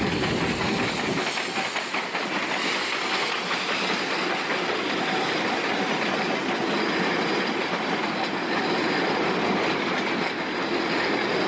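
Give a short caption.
Narrow-gauge steam locomotive 609.76 running close by with its train, a steady running noise.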